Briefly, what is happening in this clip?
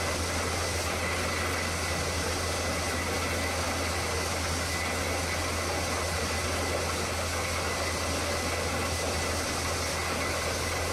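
Borewell drilling rig running steadily at full power: a loud, unbroken mechanical noise with a constant low hum and a thin steady high tone through it.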